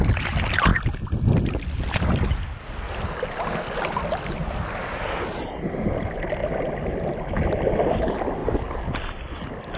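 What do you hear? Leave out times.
Wind buffeting the microphone of a camera strapped to a running dog's harness.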